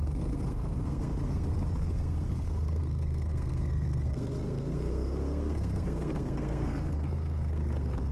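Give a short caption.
Royal Enfield Continental GT 650's 648 cc parallel-twin engine running through an aftermarket Red Rooster exhaust while riding.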